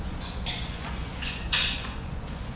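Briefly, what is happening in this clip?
A cloth apron being folded by hand: a handful of faint, brief rustles and light clinks against otherwise near silence.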